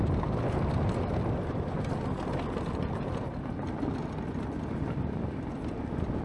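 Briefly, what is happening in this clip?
A Honda ATV converted to electric hub-motor drive being ridden over a gravel track: a steady rush of wind on the microphone, with the tyres crunching and rattling over the stones. There is no engine note.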